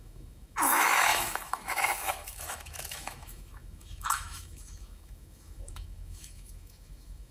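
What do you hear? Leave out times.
A liquid-filled rubber balloon, cut open at the tip, being squeezed so its white liquid spurts out onto slime.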